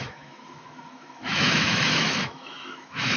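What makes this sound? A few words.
air blowing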